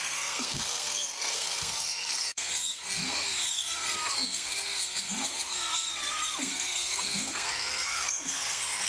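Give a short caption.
Electric angle grinder with a trimming disc grinding down an overgrown, malformed cow hoof. The horn rasps against the disc without a break, and the motor's pitch dips and climbs again over and over as the disc bites in and eases off.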